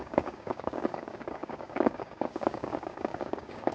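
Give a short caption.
Rain pattering on a tent, heard from inside: a dense, irregular crackle of drops hitting the fabric. A sleeping bag rustles as it is pulled up.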